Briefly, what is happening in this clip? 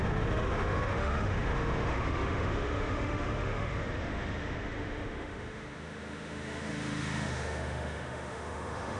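Motorcycle engine on the move, revving up with rising pitch as the bike pulls away.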